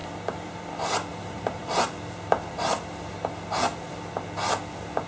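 Sharpened Faber-Castell Pitt pastel pencil scratching short, quick strokes across pastel paper as whiskers are flicked in. There are six strokes at about one a second, beginning after about a second and a half, with light ticks of the tip touching the paper between them.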